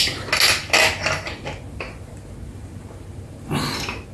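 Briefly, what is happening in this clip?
Brass pipe fittings being handled and assembled by hand.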